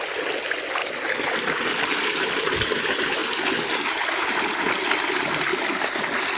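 Steady rush of water from a self-flowing borewell, gushing out of its pipe and splashing into standing floodwater.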